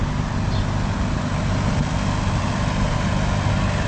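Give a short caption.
Steady low rumble of a running motor vehicle.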